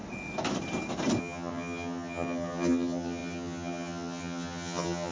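Door warning signal of a Siemens Combino tram: a short high beep repeating about two to three times a second over the tram's steady hum. The beeps stop near the end, and a few sharp knocks come through, the loudest just before the end.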